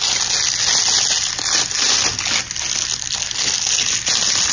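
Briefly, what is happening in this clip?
Packaging being handled and crinkled.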